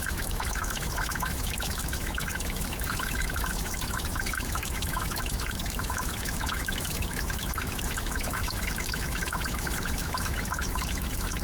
Little Stream water under an ice cover, further sounds of a snow storm.
Temp -4°C, 50Km/h Wind from north, little snow fall, alt 1200m
Recording gear : Zoom H6 with DPA 4060 in a blimp (quasi binaural)
Riotord, France, 5 January 2019